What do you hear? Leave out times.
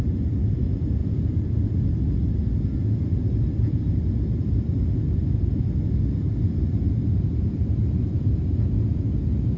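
Steady low rumble inside an airliner cabin, the engine and airflow noise of a jet airliner.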